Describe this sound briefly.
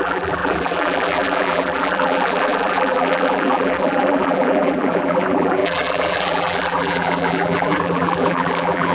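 Jet noise from the Red Arrows' formation of BAE Hawk T1 jets flying past, a steady, loud rushing sound.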